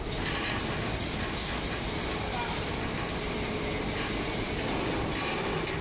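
Mechanical fence mesh welding machine running, a steady clatter and rattle of its moving parts, with a few louder surges of high hiss.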